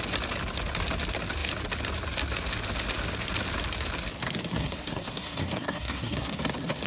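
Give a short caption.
Hail and rain pelting a car's windscreen and roof, heard from inside the car: a steady dense patter of many small sharp ticks.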